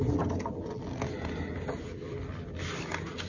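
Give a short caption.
Paper pages of a hardcover picture book being turned and handled by hand: soft rustles and light taps, scattered several times.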